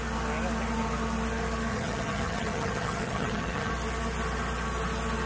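Liberty Pumps 2-horsepower grinder pump running submerged in a water tank, with a steady motor hum over rushing, churning water as it grinds up feminine-product applicators and pumps the slurry out.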